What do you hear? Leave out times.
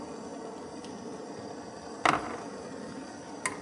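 Sharp metallic clinks and knocks of a steel tube and tools being handled and set in a steel bench vise, about seven in all.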